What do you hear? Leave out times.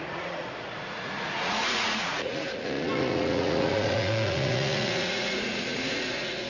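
Motorcycle and car engines racing past at high speed, pitch climbing through the gears and falling away as they pass, with several whooshing fly-bys.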